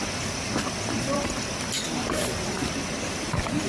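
Footsteps and scattered knocks of sandals on a rocky forest trail, over a steady high insect drone.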